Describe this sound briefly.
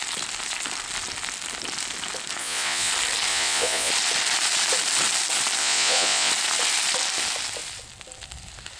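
Food sizzling as it fries in a hot pan.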